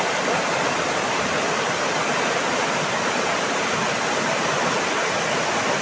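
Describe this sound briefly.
Shallow river water rushing steadily over rocks and small rapids.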